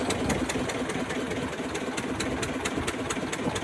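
Boat engine running steadily, with an even knocking beat about five times a second over a low hum.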